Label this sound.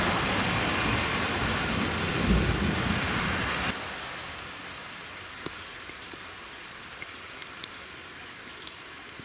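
thunderstorm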